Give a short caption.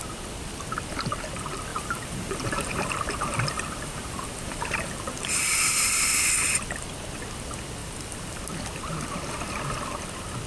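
Scuba diver breathing through a regulator underwater.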